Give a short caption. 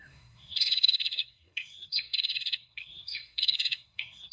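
A female tailorbird (prenjak) singing.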